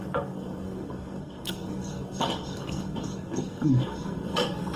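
Close-miked eating of a salad: a few sharp clicks of a metal fork against a ceramic bowl and crisp bites of cucumber and lettuce being chewed, with a brief low hum-like sound about four seconds in, over a steady low electrical hum.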